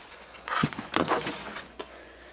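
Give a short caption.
Handling noise from a camera being moved about and set down: rustling against the microphone with a few sharp knocks.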